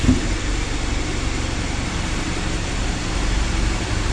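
Steady low hum with an even hiss over it, the running noise of machinery, with one brief low thump about a third of a second in.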